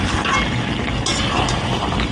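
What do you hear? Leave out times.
A spatula stirring chicken and whole fried potatoes through a thick, frying curry in a metal kadai. The sizzle runs steadily underneath, broken by a few sharp scrapes and knocks against the pan.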